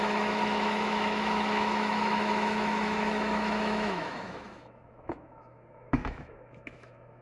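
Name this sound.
blender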